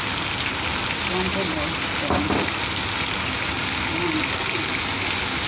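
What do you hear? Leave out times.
Sliced pork, green pepper and onion sizzling in a hot wok while a spatula stirs them, with a few sharp scrapes and knocks of the spatula on the pan.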